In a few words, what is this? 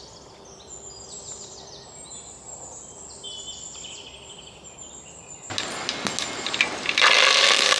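frying oil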